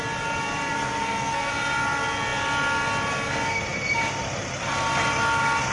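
Miniature joy train running along its track towards the listener: a low engine rumble with several steady high-pitched tones over it, which break off briefly a little past the middle. It grows slightly louder as it approaches.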